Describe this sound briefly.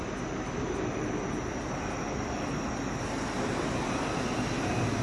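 N700S Kamome Shinkansen train arriving at the platform.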